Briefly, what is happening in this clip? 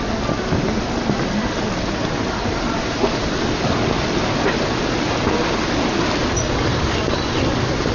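Dough sizzling steadily in a deep-fryer of hot oil.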